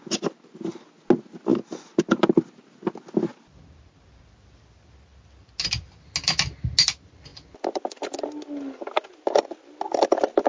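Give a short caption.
Hand tools and small metal parts clinking, scraping and rattling in irregular bursts.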